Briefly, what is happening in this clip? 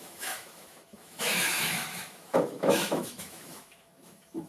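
Clear plastic cart parts being handled.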